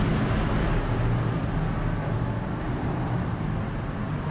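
Jakarta MRT Ratangga metro train running: a steady rumble with a low hum underneath.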